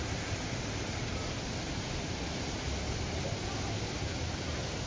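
Steady, loud rush of water falling over an artificial rockwork waterfall, an even hiss with a low rumble underneath.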